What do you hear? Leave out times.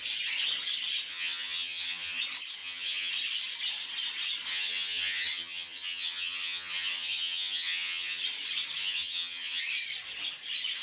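Budgerigar chick's begging calls while it is hand-fed from a spoon: continuous, rapid chirping.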